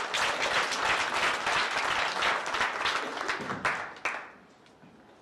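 Small audience applauding, a dense run of clapping that dies away about four and a half seconds in.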